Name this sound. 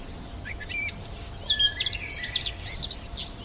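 birds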